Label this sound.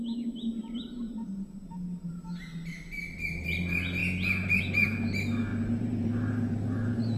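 bird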